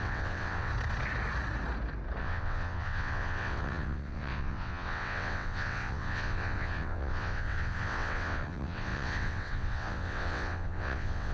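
Steady rush of wind on a GoPro Hero 5's microphone, mixed with the hiss and scrape of skis sliding and turning on hard-packed snow at speed. It eases off a little near the end as the skier slows down.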